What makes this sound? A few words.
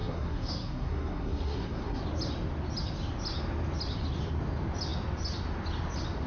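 pen writing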